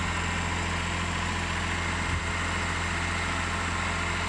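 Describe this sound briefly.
Kubota L-series compact tractor's diesel engine running steadily with a low, even hum.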